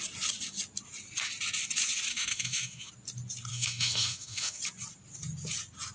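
Soft rustling of the pages of a small paper instruction booklet being handled and turned, with two light ticks about a second and a half and three and a half seconds in.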